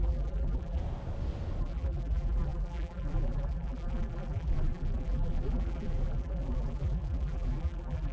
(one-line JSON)
{"title": "inner yard window, Piazza Cornelia Romana, Trieste, Italy - creaky window", "date": "2013-09-06 19:00:00", "description": "friday evening, sea gulls, flies ...", "latitude": "45.65", "longitude": "13.77", "altitude": "24", "timezone": "Europe/Rome"}